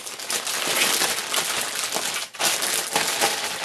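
Plastic gallon zip-top bag crinkling as hands press it shut and seal it, with marinated beef slices inside; a short pause comes about two and a half seconds in.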